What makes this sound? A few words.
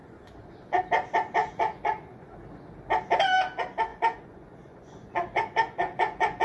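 chicken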